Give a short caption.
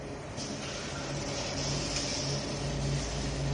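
Steel coil cut-to-length line running: a steady machine hum from the leveller and its drives as steel plate feeds over the rollers.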